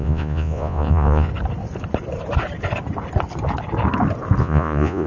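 A bike rattling and knocking as it rolls over a rough, grassy dirt trail, with irregular clunks and clicks throughout.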